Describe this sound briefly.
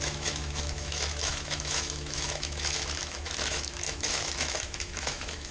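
Steady crinkling and rustling, a dense run of small crackles like something being handled.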